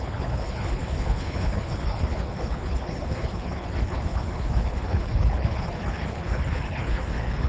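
Steady outdoor background noise with a fluctuating low rumble and no distinct bangs.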